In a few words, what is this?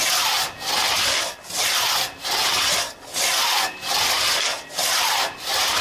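crosscut saw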